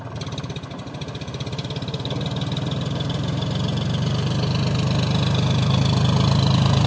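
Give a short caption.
John Deere tractor's diesel engine running steadily.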